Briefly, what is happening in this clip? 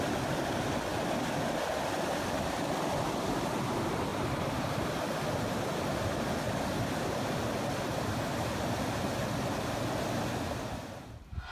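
Floodwater rushing down a swollen concrete drainage channel, a steady loud rush of white water.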